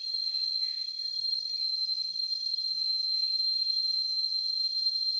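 Insects droning steadily at one high pitch in tropical vegetation, with a few faint short bird chirps over the top.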